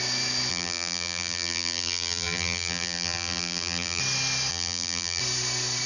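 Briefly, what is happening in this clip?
Nano Lama micro RC helicopter in flight: its small electric motors whine steadily and its rotors buzz.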